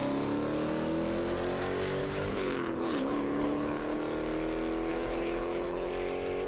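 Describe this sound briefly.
Dodge muscle car's V8 accelerating hard down a drag strip.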